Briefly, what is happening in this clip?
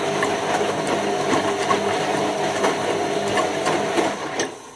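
Beko WM5100S washing machine turning its drum in the wash: the motor hums steadily while the wet laundry tumbles and sloshes.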